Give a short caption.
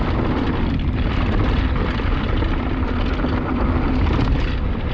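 Downhill mountain bike ride on a dirt trail: steady wind rumble on the microphone, with tyres rolling and the bike rattling and knocking over bumps.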